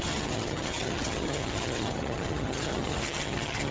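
Steady low background hiss and hum, with a few faint brief rustles or clicks.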